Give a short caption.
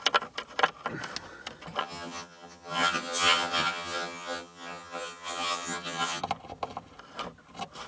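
Electrical wires with crimped spade connectors being handled and pushed around inside a plywood cabinet. The wires rub and scrape on the wood, with irregular small clicks and taps.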